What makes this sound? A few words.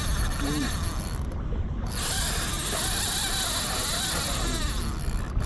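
fishing reel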